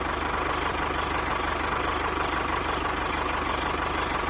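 Tractor diesel engine running steadily, with a rapid, even low chugging and a steady high whine over it.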